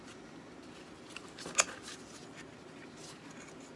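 Light handling sounds, faint ticks and rustles, with one sharp click about two seconds in.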